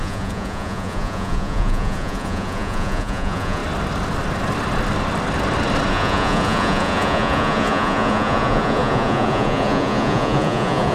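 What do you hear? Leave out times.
Electric street trams running along a city road among passing car traffic.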